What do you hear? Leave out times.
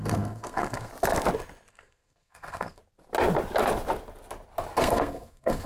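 Clear plastic blister tray crackling and knocking as Bakugan figures and bagged cores are pulled out of it, in about five short bursts of handling noise.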